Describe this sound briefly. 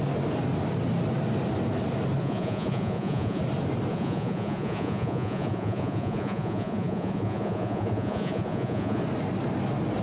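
Small mine train running through a narrow tunnel: a steady, loud rumble and rattle of the wheels on the track, with a few sharp clicks.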